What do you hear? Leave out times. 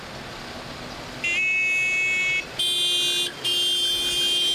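A column of diesel farm tractors driving past, their engines running steadily.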